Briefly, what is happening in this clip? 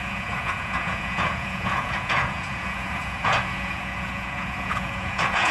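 Kobelco SK200 excavator's diesel engine running steadily as its grab handles logs, with sudden wooden knocks and clatters of logs striking each other and the truck's load.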